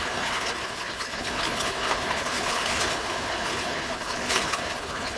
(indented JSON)
{
  "title": "metal fence at Avebury stone circle crossing",
  "date": "2009-10-13 16:41:00",
  "description": "contact mics attached to a wire fence in Avebury catching wind and grass sounds.",
  "latitude": "51.43",
  "longitude": "-1.85",
  "altitude": "159",
  "timezone": "Europe/Tallinn"
}